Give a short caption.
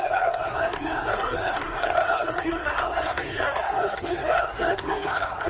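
A crowd of Moroccan football supporters and players chanting and singing together, with steady rhythmic hand claps keeping time.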